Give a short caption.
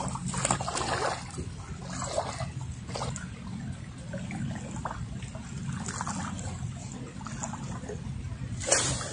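Shallow seawater lapping and trickling around a wading angler's legs, with small splashes scattered throughout and a steady low rumble underneath.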